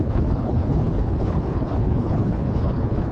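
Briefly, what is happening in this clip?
Steady road noise of a car driving at highway speed: low tyre rumble and wind noise, even and unchanging.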